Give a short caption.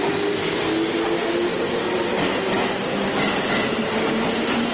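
JR Central 211-series and 313-series electric commuter train pulling out and gathering speed. A motor whine rises steadily in pitch for most of the pass, and the wheels clack over rail joints as the cars go by.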